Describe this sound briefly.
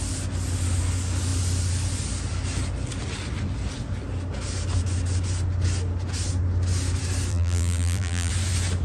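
A cloth rag rubbing gel stain onto the wooden side of a dresser in wiping strokes, with a steady low hum underneath.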